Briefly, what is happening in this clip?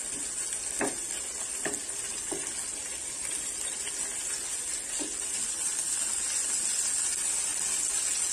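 Oil sizzling in a nonstick frying pan as a frozen block of red chili-coated food fries, with the spatula knocking and scraping against the pan from time to time as it is broken up and stirred.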